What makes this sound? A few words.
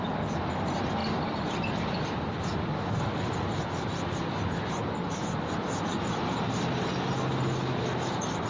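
charcoal drawing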